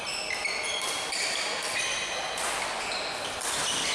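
Badminton rally: athletic shoes squeaking on the court floor in many short, high chirps, with a few sharp smacks of rackets striking the shuttlecock, the loudest a little after three and a half seconds in.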